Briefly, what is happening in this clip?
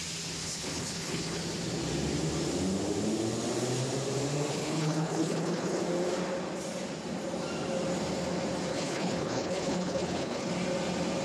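81-717/714 'Nomernoy' metro train pulling out of the station.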